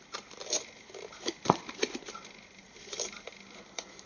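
Kraft cardstock being handled and creased by hand as small tabs are pre-folded: faint rustling with scattered small clicks, one sharper tick about one and a half seconds in.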